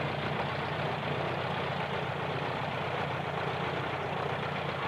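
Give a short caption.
Continental A65 four-cylinder air-cooled aircraft engine running on a ground test, firing on the left magneto only.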